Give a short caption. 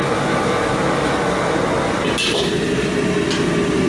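A metal spatula scraping and clanking against a wok while egg is stir-fried, over the steady low roar of a gas wok burner.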